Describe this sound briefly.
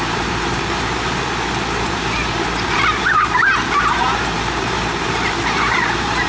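A steady outdoor hiss with a low hum runs throughout.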